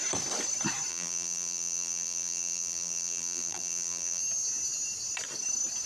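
Insects trill steadily in a high-pitched chorus. A few sharp clicks and soil scrapes come as a hand digs around a wild yam tuber in a narrow hole, the loudest about half a second in and again about five seconds later.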